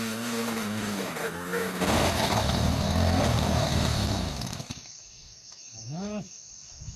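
Backpack brush cutter engine running, then revving louder about two seconds in as it cuts grass. It winds down and stops about five seconds in. Crickets then chirp steadily, and a person's voice is heard briefly near the end.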